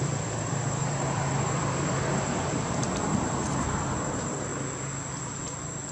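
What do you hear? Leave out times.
Motor vehicle noise.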